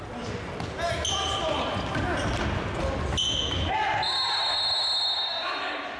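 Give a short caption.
Futsal match on a wooden hall floor: players shout, and the ball thuds on the boards.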